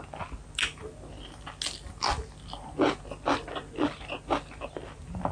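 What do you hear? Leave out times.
Raw cucumber slice being bitten and chewed close to a clip-on microphone.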